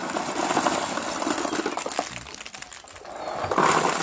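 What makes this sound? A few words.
ping pong balls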